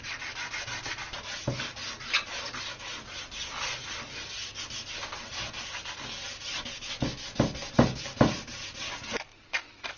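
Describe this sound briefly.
Sandpaper rubbed by hand over plastic carpet-sweeper parts.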